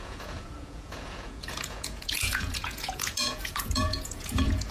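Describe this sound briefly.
Glossy clear slime being poked and squeezed by hand, giving irregular wet clicks and small pops.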